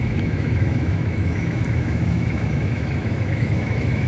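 City street traffic: a steady low rumble of cars and vans going by, with a thin, steady high whine over it.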